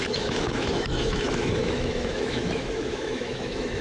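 Spinning reel being cranked as a lure is retrieved, a steady rough whir with a few light clicks in the first second and a half.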